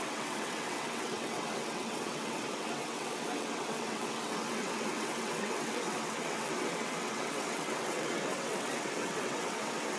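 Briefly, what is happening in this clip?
Foam-cutting machine running steadily as it cuts a large block of foam: a continuous machine noise with a low, constant hum.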